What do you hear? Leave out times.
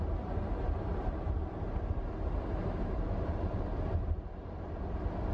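Steady flight-deck noise of an Airbus A300-600 taxiing: a constant low rumble with a hiss over it, from the engines at taxi power and the cockpit air conditioning.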